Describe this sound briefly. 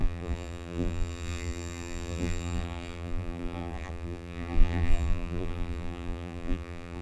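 Small waves lapping and slapping against a jet ski's hull, with the whir of a spinning fishing reel being wound in patches as a hooked fish is played.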